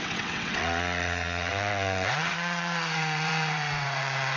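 Stihl MS461 two-stroke chainsaw on an Alaskan chainsaw mill throttling up from a lower speed about a second in. Its pitch climbs again a little after two seconds and then holds steady as it rips a slab from an ash log.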